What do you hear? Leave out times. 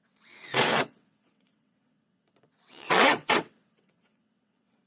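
Cordless drill driving screws through a 2x4 into old barn-wood boards: three short bursts, each with the motor whirring up in pitch as the screw goes in.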